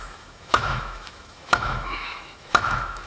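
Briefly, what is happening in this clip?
A wooden club beating the back of a hatchet head to drive the blade down into a log.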